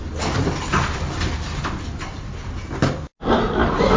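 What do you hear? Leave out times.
Pigs grunting. First piglets in a pen, with a few light knocks.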